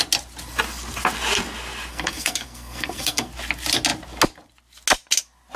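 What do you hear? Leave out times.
Irregular clicks, knocks and rattles of a 3/4-inch PVC condensate drain pipe being handled, bent and worked off the air handler's drain fitting, with a steady low hum underneath.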